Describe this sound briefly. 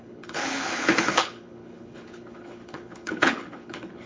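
Plastic parts of an ASUS EeePC 1015PEB netbook being pried apart and handled by hand: scattered clicks and knocks of clips and panels.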